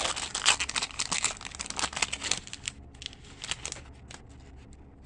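Foil wrapper of a 1991 Pinnacle football card pack being torn open and crinkled, a dense crackle for about three seconds. It then thins to a few lighter rustles and clicks as the cards are handled.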